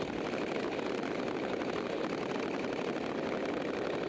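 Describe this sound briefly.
Machine gunfire in long automatic bursts.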